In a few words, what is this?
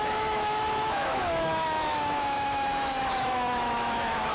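commentator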